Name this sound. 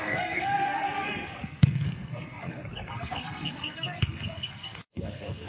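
crowd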